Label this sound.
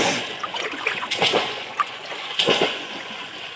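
water splash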